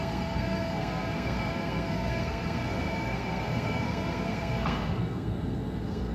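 Drive motor and reduction gearing of a Commercy Soudure PM250 welding positioner running, a steady whine as the faceplate and three-jaw chuck turn slowly. It starts with a click and stops with another click about four and a half seconds in.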